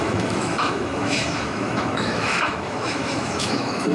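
Steady background hiss with a few faint clicks and knocks spread through it.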